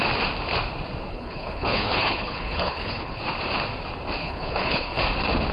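Two junglefowl roosters sparring in dry leaf litter: irregular bursts of wing flapping and rustling, crackling leaves as they leap and strike.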